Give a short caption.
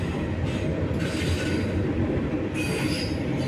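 Freight cars rolling past close by: a steady rumble of wheels on rail.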